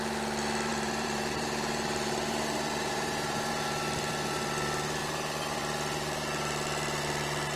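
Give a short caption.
Farm tractor's diesel engine running steadily.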